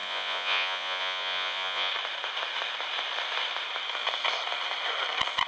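RadioShack pocket AM radio scanning through the band as a ghost box, giving a steady hiss of static with light crackle. A few sharp clicks come near the end.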